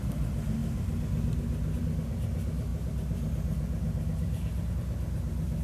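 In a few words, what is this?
engine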